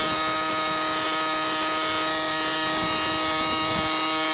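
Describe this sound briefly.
Stihl KombiSystem power tool running at high speed along a boxwood hedge, with a steady, even-pitched engine whine.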